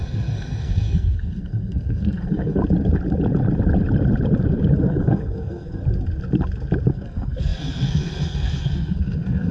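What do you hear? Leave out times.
Scuba diver breathing through a regulator underwater.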